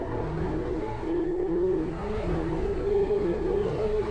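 Porsche 991.1 GT3's naturally aspirated flat-six, breathing through an aftermarket GMG exhaust, revving steadily higher under hard acceleration. Near the end the pitch drops sharply as the PDK gearbox shifts up, then climbs again.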